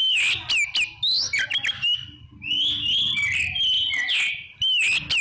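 Albino oriental magpie-robin (kacer) singing loudly: a rapid, varied run of sharp whistled notes and slurred gliding phrases, with brief pauses about two and a half seconds and about five seconds in.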